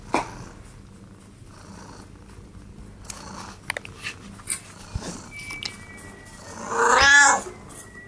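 A domestic cat meowing twice near the end, two loud drawn-out calls that rise and fall in pitch, about a second and a half apart: begging for more food at the table.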